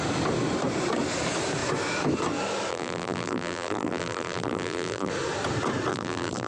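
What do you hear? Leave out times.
A moving amusement ride heard from the seat.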